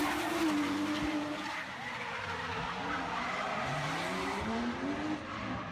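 A drift car sliding past close by, its engine at high revs and its tyres skidding, loudest in the first second. The noise then eases as cars drift farther off, their engines revving up and down.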